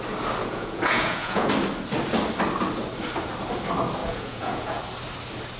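A candlepin bowling ball thrown down the lane at a spare and knocking into the pins, with a burst of clattering impacts about a second in and a steady noise of the bowling hall under it.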